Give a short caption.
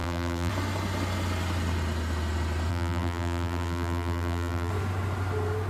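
Heavy diesel engine of earthmoving machinery running steadily.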